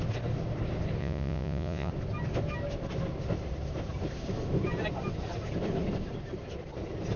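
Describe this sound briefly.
Keihan 8000 series electric train running, heard from inside the front car and played back sped up: a steady rumble from the wheels and track, with a faint gliding whine and scattered clicks.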